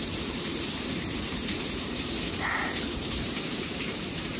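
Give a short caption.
Water falling from above and splashing steadily onto an old mill waterwheel.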